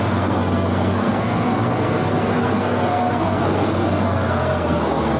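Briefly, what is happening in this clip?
Several John Deere combines' diesel engines running together under load, a steady low drone with faint whining notes that rise and fall.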